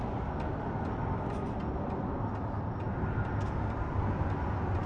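Steady rumble of road traffic on the bridge overhead, with a few scattered light clicks over it.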